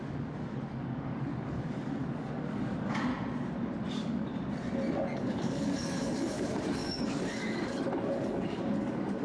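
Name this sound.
tram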